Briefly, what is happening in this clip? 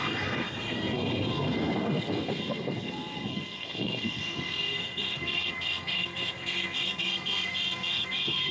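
Car horns honking over and over in a slow-moving motorcade, with wind buffeting the microphone of the moving vehicle in repeated swells.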